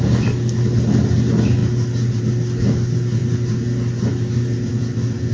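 A steady low hum with faint room noise, unchanging throughout, and no other distinct sound.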